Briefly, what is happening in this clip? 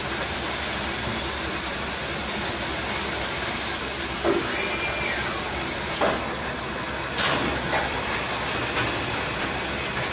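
Low-level palletizer and its powered roller conveyors running: a steady machine hiss and rumble.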